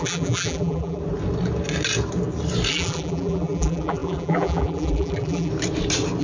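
Gold foil inner seal being picked and peeled off the rim of a glass Nutella jar by fingers: irregular crinkling, tearing and scratching of the foil.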